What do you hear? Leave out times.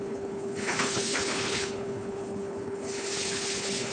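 Charcoal and sleeved arms sweeping across a large sheet of paper.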